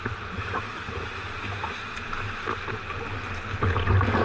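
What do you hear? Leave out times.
Sea water sloshing and splashing against a sea kayak's hull as it moves through choppy swell, with scattered sharp splashes and a low rumble on the microphone.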